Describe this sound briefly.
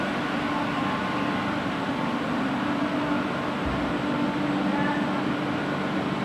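Steady running noise of an HDPE pipe extrusion line: motors, pumps and fans of the haul-off and cooling tanks humming with a few steady tones over a hiss.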